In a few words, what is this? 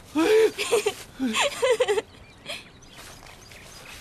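human voice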